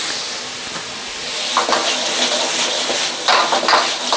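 Chicken and red pepper sizzling in a wok, with a metal ladle knocking and scraping against the wok in a string of quick strokes from about one and a half seconds in as the stir-fry is worked.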